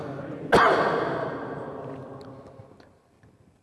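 One loud, sharp cough close to the microphone, under a second in, its echo fading over about a second.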